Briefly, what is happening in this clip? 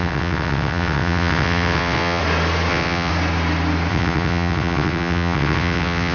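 TYM T474 compact tractor's diesel engine running at working speed while it moves gravel with the front loader; its pitch drops and picks back up several times.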